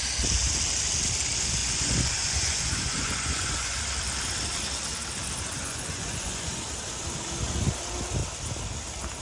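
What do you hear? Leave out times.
Several battery-powered JAKKS Pacific PowerTrains toy diesel locomotives running on plastic track, giving a steady whirring hiss from their small motors and wheels.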